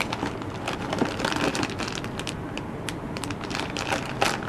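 Plastic packs of Zoom soft-plastic baits crinkling and rustling as they are flipped through by hand in a plastic tackle tray, with many small crackles and clicks.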